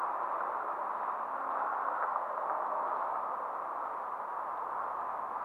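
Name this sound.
hiss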